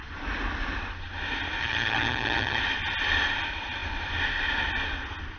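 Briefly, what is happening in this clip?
Snowboard sliding fast on firm snow, its base and edges hissing and scraping in swells as it turns, over wind buffeting the camera microphone.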